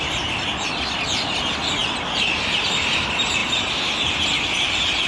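A dense, continuous chorus of many birds chirping and chattering, with short falling notes overlapping one another.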